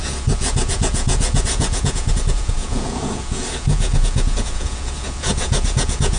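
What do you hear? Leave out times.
Fingertips rubbing soft oil pastel across a black-painted MDF chalk board, blending the colours with quick repeated rubbing strokes that come in spells, over a low steady hum.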